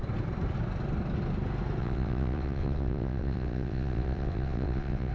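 Motorbike engine running steadily on the move with a low rumble, the bike carrying several riders.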